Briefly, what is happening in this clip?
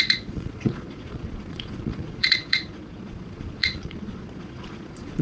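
GQ GMC-500 Geiger counter clicking at irregular intervals, a short high beep for each detected count, some coming in quick pairs or threes. It is picking up radiation from uranium ore at about 85 counts per minute, a medium level.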